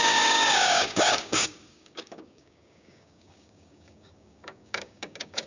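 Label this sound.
power driver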